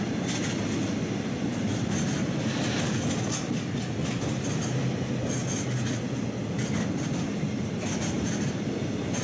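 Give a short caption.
A JR Freight EF210 electric locomotive hauling a long freight train of tank wagons passes through a station at speed.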